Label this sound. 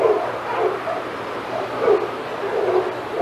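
dog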